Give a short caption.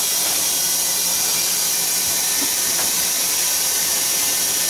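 Sawmill machinery running steadily: a constant mechanical din with a high hiss over a low hum and no break.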